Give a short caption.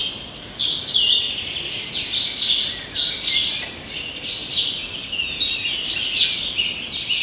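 A dense chorus of birds chirping, many short high calls overlapping without pause.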